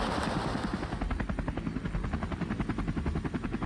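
Helicopter rotor chopping steadily, about eight beats a second, while a noisy wash fades out during the first second.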